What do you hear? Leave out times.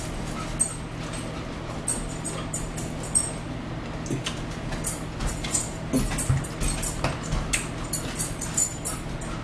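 Eating sounds at a table: metal forks clicking and scraping against ceramic bowls and close chewing of crisp salad, an irregular string of short, sharp clicks.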